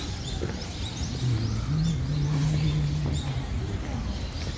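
Outdoor park ambience with birds calling, many short high chirps that slide downward, repeating throughout. A low steady hum comes in about one and a half seconds in and fades away shortly before four seconds.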